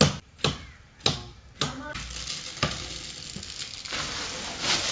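A run of sharp knocks, about one every half second, stopping a little after one and a half seconds in, then a steady rustling hiss that grows louder near the end.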